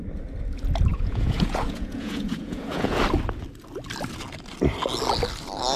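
A trout being landed through a hole in the ice and handled on snow and slush: scattered short knocks and crunches.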